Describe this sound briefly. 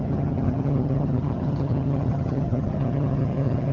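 Distant pump running steadily across the river with a low, even hum; by the sound of it, a flooded house being pumped out.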